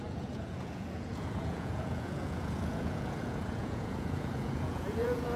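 Road vehicle engine running, a steady low rumble that grows a little louder partway through, with a voice starting near the end.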